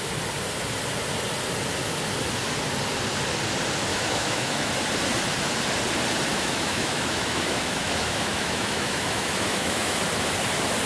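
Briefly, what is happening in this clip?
Rushing water of a mountain stream flowing over rapids, a steady even rush.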